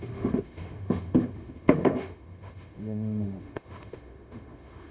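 A quick series of five sharp smacks or knocks within about two seconds, the loudest near the end of the run, followed about three seconds in by a short voiced call.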